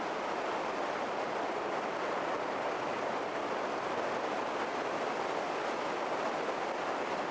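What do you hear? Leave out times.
Steady rush of wind and road noise on a roof-mounted camera's microphone as a car drives along a winding road, an even hiss-like roar with no clear engine note.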